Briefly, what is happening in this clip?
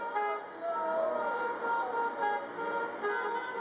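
Several car horns honking together and held on, a celebratory motorcade of passing cars, with people shouting over them.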